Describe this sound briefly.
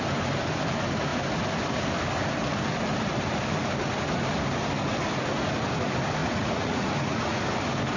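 Small hot-spring waterfalls splashing over rocks into a pool.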